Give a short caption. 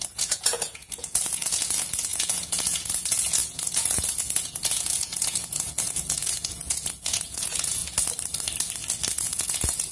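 Whole spices, fennel seed among them, crackling and spitting as they fry in hot oil in a pan.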